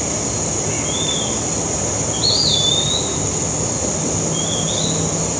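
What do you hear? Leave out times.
Steady high-pitched insect drone.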